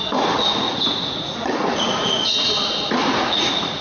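Tennis ball struck by rackets and bouncing on an indoor hard court: sharp pops about every second and a half. Between them come short high squeaks of shoes on the court surface.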